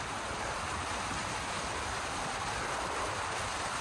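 Muddy water rushing and splashing off the front wheel of a Rolls-Royce Cullinan SUV as it drives slowly through a deep puddle. It is a steady rush that grows slowly louder.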